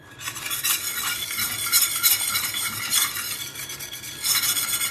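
Metal wire whisk stirring and scraping rapidly through a thick yoghurt sauce in a pan, starting about half a second in and easing briefly near the end. The whisking dissolves chicken bouillon into the sauce and keeps the yoghurt-and-egg mixture from curdling.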